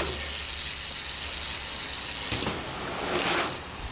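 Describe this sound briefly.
Mountain bike on a dirt trail.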